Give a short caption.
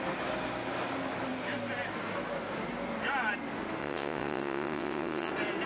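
Busy city-street traffic with a bus close by.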